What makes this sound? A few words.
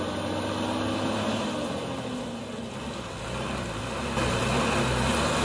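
truck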